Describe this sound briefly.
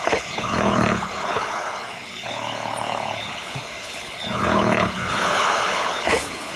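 Sleeping African elephants snoring.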